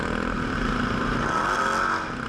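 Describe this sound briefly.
Motorcycles riding together in a large group, their engines running steadily.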